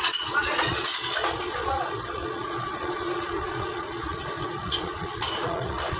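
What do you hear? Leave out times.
Steady rushing noise of wok cooking on a gas burner, with a few sharp clinks of a metal spatula against the wok and pans.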